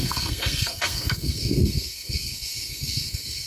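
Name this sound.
wind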